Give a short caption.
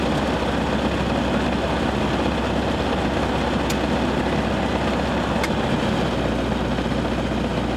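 Light aircraft's piston engine and propeller running steadily at low taxi power, heard from inside the cockpit.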